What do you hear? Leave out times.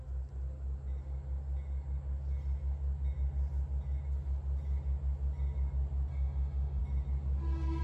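Approaching train locomotive, a low rumble pulsing steadily and growing louder.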